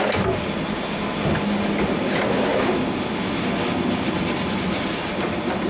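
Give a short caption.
A metal-sided kitchen cabinet drawer being fitted and slid onto its runners.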